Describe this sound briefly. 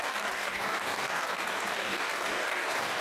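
Audience applauding.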